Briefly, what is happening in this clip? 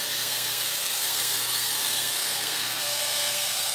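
Corded electric handheld fogger (SuperHandy) running steadily, its blower motor forcing a fine mist out of the nozzle: a steady motor whine over a hiss.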